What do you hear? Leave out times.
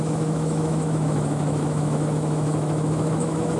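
Sakpattana KM-D No.2 rice combine harvester running steadily under load while cutting and feeding rice: its 220 hp turbo diesel engine drones with a steady hum, along with the clatter of the reel, auger and threshing drive. The pitch sags slightly a few times as the load changes.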